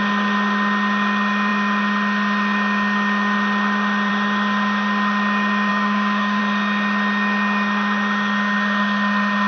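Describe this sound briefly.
Heat gun running steadily, blowing hot air over a fresh patch of 20-minute setting joint compound on drywall to speed its hardening. A steady motor hum with a constant rush of air.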